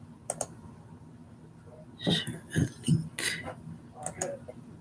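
Scattered computer keyboard clicks and light taps: two quick ones, then a short cluster partway through, then two more near the end.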